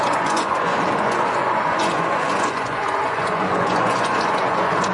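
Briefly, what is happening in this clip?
Hand-held immersion blender running in a pot of soup, a steady motor whir with the blade churning through the liquid, pureeing it smooth.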